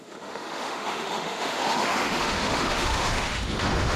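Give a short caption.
Skis hissing and scraping over snow on a downhill run, getting louder as speed builds.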